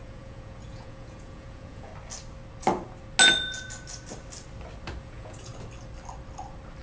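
Glassware clinks once, sharply, about three seconds in, leaving a brief ringing tone. Around it come faint ticks and splashes of whisky being poured from a bottle into a nosing glass.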